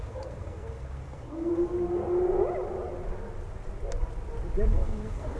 Harar, Harargué, Éthiopie - Djib
Djib means Hyena in amharic.
This recording is devided in four parts.
The three first ones are taken from the window of the hotel tewodros, facing the empty lot/waste land (middle of the night, people and spring/sewer). at night hyenas are wandering in the city and shout, sometimes, lough, rarely. it was not possible to catch all of it in one recording. but those 4 are from the same night and certainly same group of hyenas. The last one was taken in the really late night (rooster, locusts) from outside the hotel. they don't laugh so often...